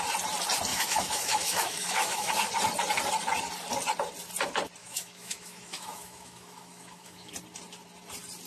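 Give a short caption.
Pork steaks sizzling and crackling in a hot frying pan.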